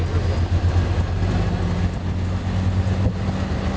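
Bus diesel engine running steadily at low speed, heard as a low hum inside the driver's cabin. A second, higher steady tone joins about one and a half seconds in.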